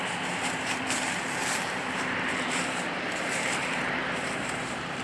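Steady road traffic noise, with a faint engine hum running through it that steps up in pitch about half a second in and fades out late.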